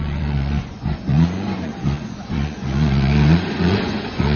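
Engine of a lifted off-road 4x4 revving in repeated bursts, the pitch climbing and dropping again several times. It starts loud and abruptly.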